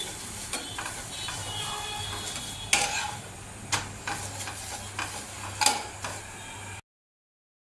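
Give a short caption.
Kitchen clatter: a rolling pin and metal utensils knocking and clinking while chapathis are rolled and turned on a tava, with a light sizzle.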